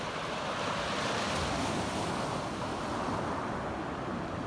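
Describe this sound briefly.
Small waves breaking and washing up a pebble beach.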